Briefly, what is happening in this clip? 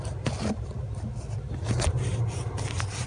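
Hands handling a vehicle wiring harness and plastic connectors: scattered clicks, scrapes and rustles.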